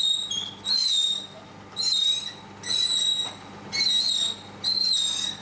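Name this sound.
pulley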